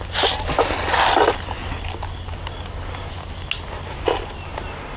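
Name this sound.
airsoft gun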